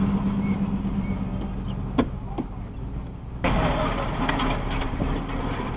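Car engine and road noise heard from inside the cabin while driving slowly, a steady low hum that grows louder about three and a half seconds in, with a few sharp clicks.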